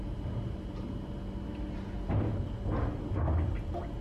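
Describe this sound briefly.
Cooking oil poured in a thin steady stream from a plastic bottle into a metal kadhai, a faint trickle.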